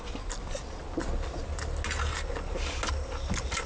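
Metal spoons clinking and scraping on metal trays of fried rice: scattered sharp clicks over a steady low hum.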